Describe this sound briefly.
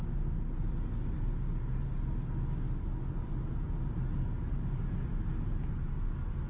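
Interior sound of a BMW cruising on the motorway: a steady low drone of engine and tyre-and-road noise heard from inside the cabin.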